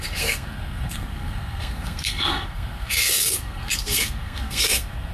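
Close-miked eating with the fingers: rice and poi saag greens being worked by hand on the plate, then mouthfuls chewed, heard as several short smacks with one longer one a little after three seconds in.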